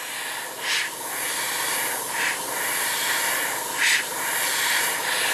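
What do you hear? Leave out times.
Airbrush blowing plain air with no paint, drying freshly sprayed paint on a plastic model.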